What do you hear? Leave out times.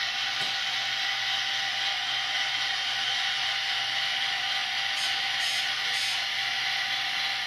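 Model WDG-4 diesel locomotive with a sound decoder running along the track: a steady diesel engine sound from its small onboard speaker, mixed with the whir of the model's motor and wheels.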